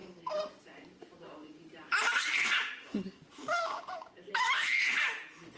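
A baby laughing in three bursts, about one and a half, three and a half and four and a half seconds in.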